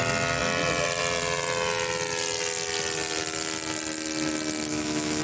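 Radio-controlled model plane's propeller engine running steadily as it flies past, its pitch sliding slowly down.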